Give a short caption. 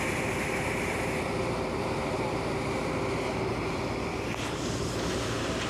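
Boat engine running with a steady drone, over water rushing past the hull.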